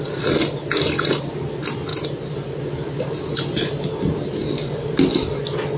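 A metal knife and spoon stirring Kool-Aid in a plastic pitcher: faint scattered clinks and short liquid swishes, with a sharper click about five seconds in, then a taste from the spoon.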